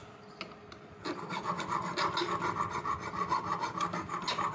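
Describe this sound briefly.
Flat metal file rasping back and forth across the damaged contact points of a voltage stabilizer relay, cleaning them to bright metal.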